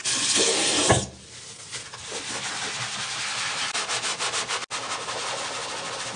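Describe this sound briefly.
Sponge scrubbing a ceramic washbasin.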